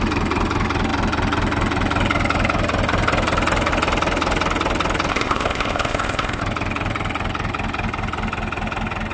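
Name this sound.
tractor engine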